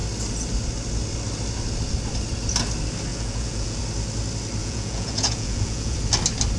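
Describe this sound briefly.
JCB backhoe loader's diesel engine running steadily while the backhoe arm swings.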